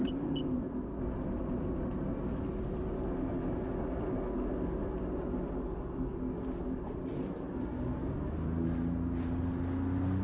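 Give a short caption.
Supercharged 1630 cc engine of a 2016 Sea-Doo RXP 300 jet ski running at speed.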